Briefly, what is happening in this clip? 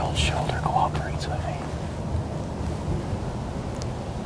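Hushed whispering in several short bouts, with pauses between them, over a steady low hum.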